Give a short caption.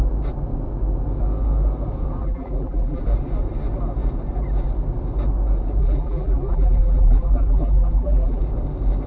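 Road and engine noise of a car driving, heard from inside the cabin: a steady deep rumble that swells and eases several times.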